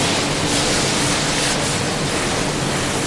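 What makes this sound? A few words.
factory machinery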